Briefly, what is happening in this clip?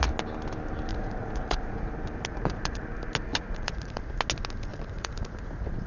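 Small campfire of split dry kindling crackling.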